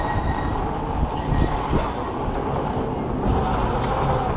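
City street traffic noise heard from a moving e-bike, with wind rumbling on the microphone and a few faint steady tones in the background.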